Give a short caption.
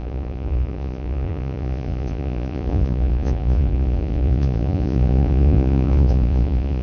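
A car driving on a city road.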